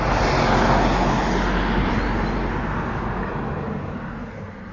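A car driving past on the road, its tyre and engine noise swelling to a peak about a second in and then fading away.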